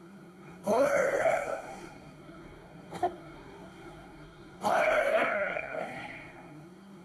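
Two long wordless vocal cries, about four seconds apart, each loud at first and then fading, over a steady electrical mains hum. There is a short click between them.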